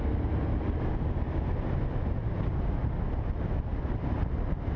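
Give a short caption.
Motorcycle riding at road speed, heard from the bike with heavy wind rumble on the microphone.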